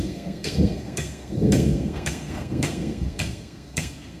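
Hammering from construction work: sharp metallic strikes about twice a second, slightly uneven in spacing, with faint voices behind them.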